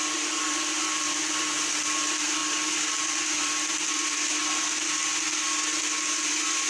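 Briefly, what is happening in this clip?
N-scale model electric trains running on the layout's track.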